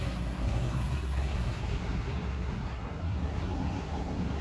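Road traffic with car engines running: a steady low rumble of passing cars.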